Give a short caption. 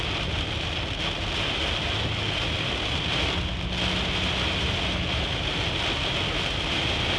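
Heavy rain pelting the windshield of a moving car, heard from inside the cabin as a steady loud hiss over a low rumble.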